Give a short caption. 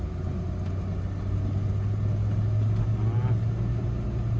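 Car driving on a wet road, heard from inside the cabin: a steady engine and tyre rumble.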